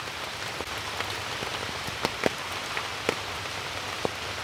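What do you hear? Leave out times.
Steady rain falling, an even hiss with many sharp individual drop impacts scattered irregularly over it.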